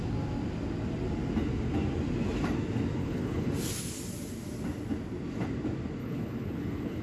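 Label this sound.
subway train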